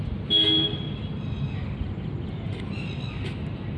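A short, loud horn-like toot about half a second in, over a low steady background.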